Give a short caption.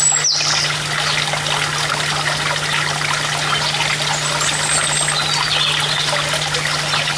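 A small songbird singing.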